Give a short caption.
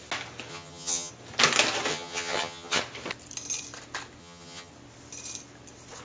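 Kitchen sounds.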